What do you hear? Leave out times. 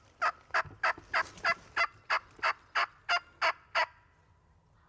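A turkey yelping.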